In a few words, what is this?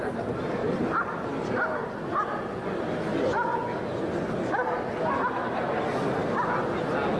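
dog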